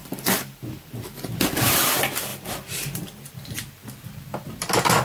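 Cardboard box being opened with scissors: a sharp click about half a second in, a rasping scrape around two seconds in, and a loud cardboard knock near the end.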